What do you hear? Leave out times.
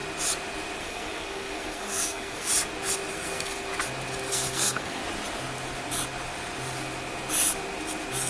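Charcoal scratching across drawing paper in short, separate strokes, about a dozen scattered through the passage.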